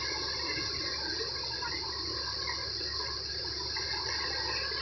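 Swollen, fast-flowing floodwater of a river rushing steadily past, a continuous even rush of water.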